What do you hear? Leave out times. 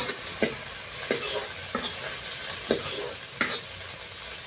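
Sliced onions and curry leaves sizzling in hot oil in a kadai, with a metal spatula scraping and clicking against the pan as they are stirred.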